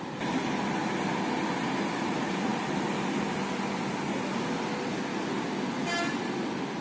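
Indian Railways WAP-7 electric locomotive passing close by, its wheels and running gear making a steady loud rumbling noise, with one short horn toot about five and a half seconds in.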